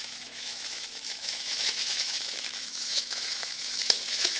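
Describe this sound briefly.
Thin plastic bag rustling and crinkling as hands untie and open it out.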